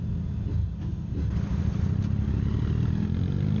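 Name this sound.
motorcycle engine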